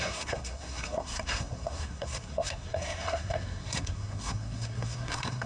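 A spatula scraping and stirring a butter-and-flour roux in a thin camping frying pan: a quick, uneven run of scrapes and light taps against the pan, with a steady low rumble underneath.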